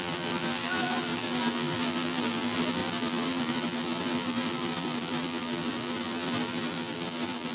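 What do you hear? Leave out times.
Steady outdoor background noise: an even low hum with a high, constant hiss above it, unchanging throughout. No distinct monkey calls stand out.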